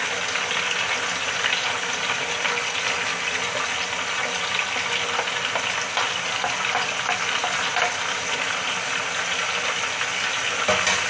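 Chicken pieces frying steadily in hot oil with whole spices in a nonstick kadhai, as ground spices are tipped into the pan. Scattered light clicks and taps sound over the sizzle, a few louder ones about six to eight seconds in and again near the end.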